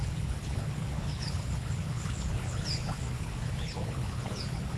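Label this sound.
bird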